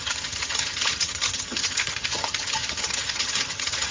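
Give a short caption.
Fried rice sizzling and crackling in a hot wok.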